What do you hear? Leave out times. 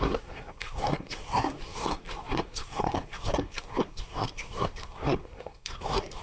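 Close-up biting and chewing of a block of colourful frozen shaved ice.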